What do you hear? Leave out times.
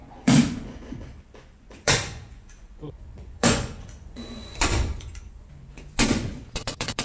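Hand-tool work on a van's metal pop-top roof frame.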